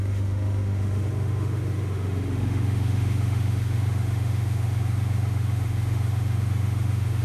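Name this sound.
car engine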